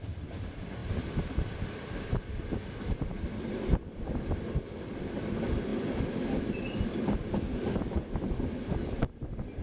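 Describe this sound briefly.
Long locomotive-hauled passenger train rolling past at close range: a steady rumble with the wheels clattering over rail joints, and faint wheel squeal here and there.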